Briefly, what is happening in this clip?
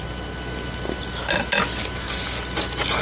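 Close-miked eating: crispy fried chicken bitten and chewed.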